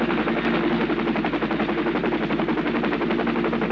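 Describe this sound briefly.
Helicopter rotor and engine running steadily, a fast, even chopping over a low drone.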